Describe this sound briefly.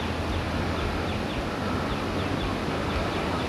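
Steady outdoor ambience: a rustling hiss of wind in the trees, with faint, scattered bird chirps.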